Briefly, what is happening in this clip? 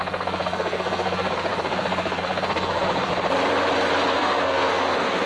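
Westland Wessex helicopter lifting off and climbing away.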